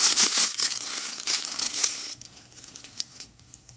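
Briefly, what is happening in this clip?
A clear plastic MRE packet bag crinkling loudly as it is pulled and torn open by hand.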